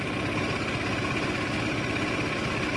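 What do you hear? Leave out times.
Steady drone of the barge's engine-driven sand-unloading machinery running, with a constant high whine over it.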